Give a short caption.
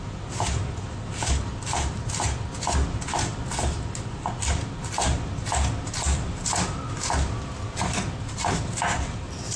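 Kitchen knife slicing red and yellow bell pepper into thin strips on a wooden cutting board.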